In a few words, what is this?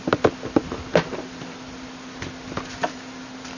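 handling noise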